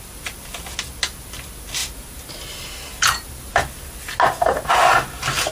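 Hands and a glue brush working PVA-soaked paper on a cutting mat: soft rubbing with scattered light taps, then a short run of louder knocks and rustling about four and a half seconds in.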